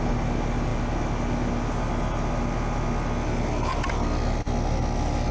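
Carrier Comfort heat pump outdoor units running steadily in heat mode, a constant hum of compressors and condenser fans, while one unit is in a defrost cycle. A brief high squeak about three and a half seconds in.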